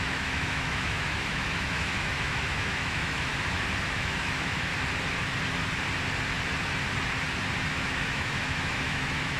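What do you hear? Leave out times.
Steady fan noise: an even hiss with a faint steady hum underneath, holding at one level throughout.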